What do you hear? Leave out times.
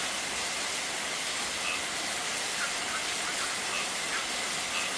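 Steady rain falling on a wet courtyard, with a small waterfall splashing over rocks and a thin stream of runoff pouring down.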